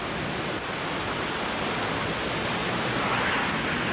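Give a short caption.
Wind buffeting a camcorder microphone: a steady rushing noise with a few low rumbling gusts.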